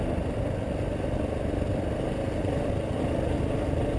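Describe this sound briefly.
Dual-sport motorcycle engine running steadily under way on a gravel road, with rough-road tyre rumble and wind noise.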